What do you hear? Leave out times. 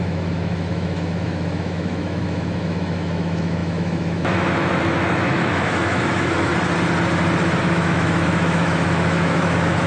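Large excavator diesel engine running steadily with a low hum.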